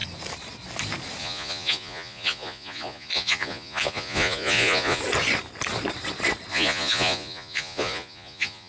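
Close-up eating sounds of a man chewing chicken with his mouth open: wet lip smacks and sharp mouth clicks throughout, with a denser stretch of chewing in the middle.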